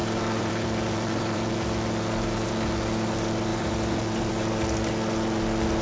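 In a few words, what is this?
aircraft engine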